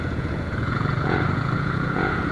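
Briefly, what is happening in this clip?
A quad bike's engine running as it is ridden along a gravel trail.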